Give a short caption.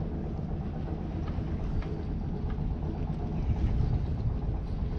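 Fishing boat's engine idling, a steady low rumble, with a few faint ticks.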